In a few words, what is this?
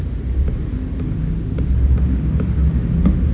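stylus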